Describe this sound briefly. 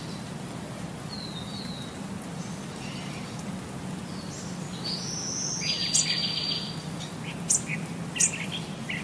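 Bird chirping.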